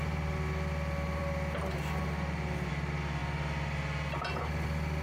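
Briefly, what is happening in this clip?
Yanmar ViO50 mini excavator's four-cylinder diesel engine running steadily as the machine swings its upper body and moves on its tracks.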